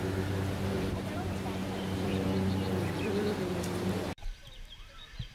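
A steady low mechanical hum with scattered voices over it, cut off suddenly about four seconds in. After the cut, quieter open-air sound with faint voices and low wind bumps on the microphone.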